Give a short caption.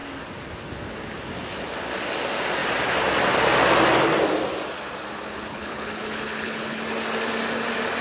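Road vehicles, including a truck, driving past.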